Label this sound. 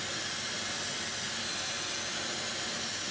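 hair dryer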